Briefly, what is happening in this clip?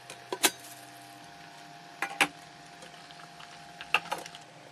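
Irregular clinks and knocks of stainless-steel pot tiers, lids and utensils being handled, a dozen or so sharp strikes spread through, over a faint steady hum.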